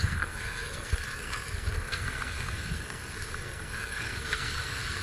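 Fast whitewater rushing past a kayak in a flooded river rapid, a steady hiss with a few short splashes from the paddle blades, over a low, uneven rumble.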